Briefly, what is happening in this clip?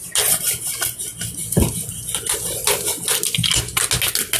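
Rubber brayer rolling paint across a Gelli gel printing plate: an irregular crackle of many small sticky clicks, coming in clusters as the roller is worked back and forth.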